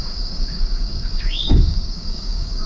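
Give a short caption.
Outdoor morning ambience: a steady high-pitched insect drone.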